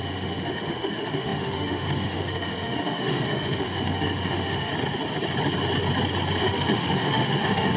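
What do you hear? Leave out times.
Kubota DC-70 rice combine harvester running while it cuts, its diesel engine giving a steady hum under the clatter of the machinery.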